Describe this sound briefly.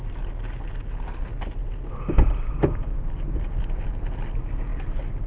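Car idling, heard from inside the cabin as a steady low rumble.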